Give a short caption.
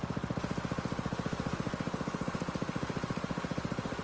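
Small engine-driven water pump running steadily to feed a Gold Hog Piglet high banker, with water and gravel washing through.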